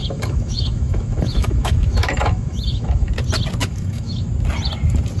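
Scattered light clicks and taps of a screwdriver and plastic parts being worked in a Ram 1500 pickup's headlight housing, over a low steady rumble.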